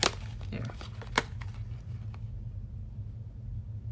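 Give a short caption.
Cardstock being handled and pulled loose from its foam adhesive.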